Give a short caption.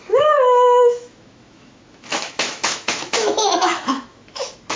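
Baby laughing hard in repeated fits of belly laughs and high squeals, with brief pauses for breath between fits. Many short, sharp snaps run through the laughter.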